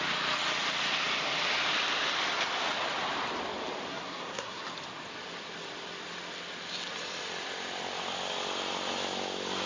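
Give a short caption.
Motor vehicles passing one after another.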